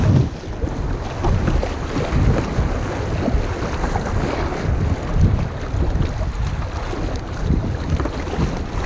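River rapids rushing and splashing against a kayak's hull as it runs through choppy waves, with wind buffeting the microphone in an uneven low rumble.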